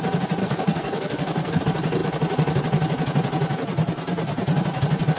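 CNY portable computerized embroidery machine stitching a design, its needle running in a fast, steady rhythm of strokes as the hoop carriage moves the fabric.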